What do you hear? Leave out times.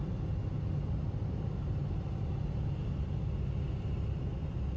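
Cessna 182 Skylane's piston engine and propeller droning steadily inside the cabin on final approach.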